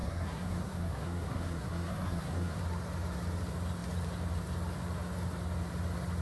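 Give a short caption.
Combine harvester's diesel engine and threshing machinery running steadily while harvesting: a continuous low drone with an even, regular pulse in its hum.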